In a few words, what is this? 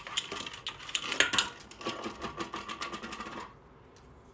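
dog licking ice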